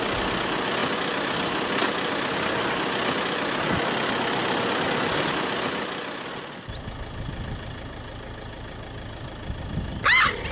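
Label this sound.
cheetah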